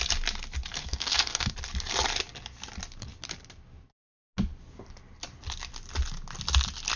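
Foil-wrapped trading card packs being torn open and crinkled by hand: a dense run of crackling, tearing rustles. The sound cuts out completely for about half a second just past the middle.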